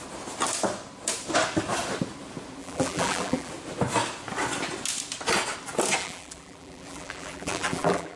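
Thin sheet-metal body panel being handled against a wooden buck: irregular flexing wobbles, rattles and clanks of the sheet. The loudest clank comes about eight seconds in.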